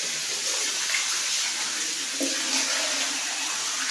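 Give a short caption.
Water running from a wall mixer tap into plastic buckets, with a few short knocks over the flow.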